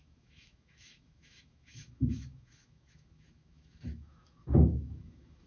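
Replaceable-blade straight razor (a Kai Captain clone with a Feather Pro Guard blade) scraping through thick goatee hair and lather in several short strokes over the first two seconds. Three dull thumps follow, one about two seconds in, one about four seconds in and the loudest just after it.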